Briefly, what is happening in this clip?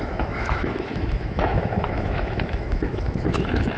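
Fireworks and firecrackers going off all around: many sharp pops and bangs at irregular intervals, some louder than others.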